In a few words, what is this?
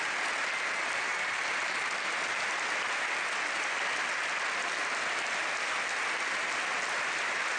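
applause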